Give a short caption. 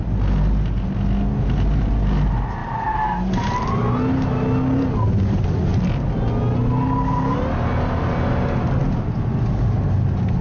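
Ford Shelby GT500's supercharged V8 heard from inside the cabin, its pitch rising and falling repeatedly as the car is driven hard through corners, with the tyres squealing at times.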